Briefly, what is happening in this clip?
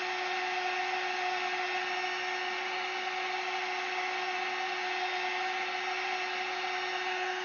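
Embossing heat gun blowing steadily with a constant motor hum while it melts embossing powder on a stamped card.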